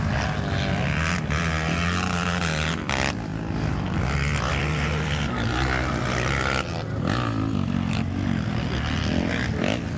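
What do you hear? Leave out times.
Several racing quad ATV engines revving hard, their pitch repeatedly rising and falling as the riders accelerate, shift and ease off over the dirt track's jumps and turns.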